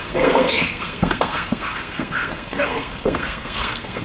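Dogs giving a few short whines and yips, with scattered light knocks.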